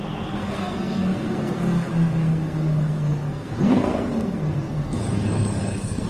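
A classic car's engine idling, with one quick rev blip about three and a half seconds in.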